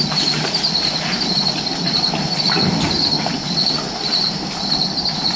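Insects chirping in a steady, high-pitched pulsing trill, with scattered soft taps and rustles underneath.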